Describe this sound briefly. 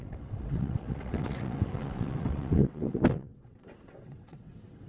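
Strong gusty wind buffeting a parked car, heard from inside the cabin as a low rumble.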